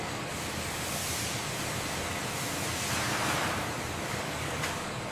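Steady rushing hiss of a stream pouring from an overhead hopper into a stainless mixing bowl, swelling about three seconds in, over a low machine hum.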